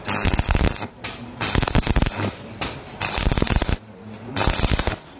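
E6013 stick electrode arc crackling at 70 amps, in bursts of about half a second to a second with sharp breaks between, as the arc goes out and restrikes several times.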